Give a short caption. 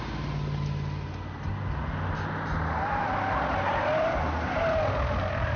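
A car engine running hard as the car speeds away, its tires squealing.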